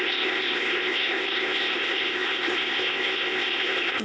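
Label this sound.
applause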